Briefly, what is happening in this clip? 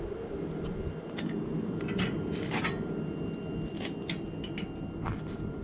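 Sharp metal clanks and knocks from a long steel billet being handled, over a steady low rumble.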